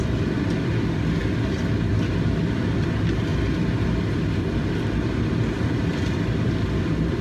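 A steady low rumble, with a few faint scrapes and clicks from a spatula stirring peanuts into thick purple sweet-potato dodol in a nonstick pan.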